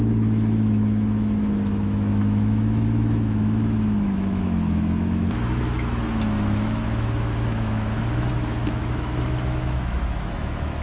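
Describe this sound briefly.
Four-wheel-drive vehicle's engine labouring at low revs, its pitch rising and falling.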